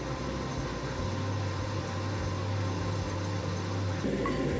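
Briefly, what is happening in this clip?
A steady mechanical hum.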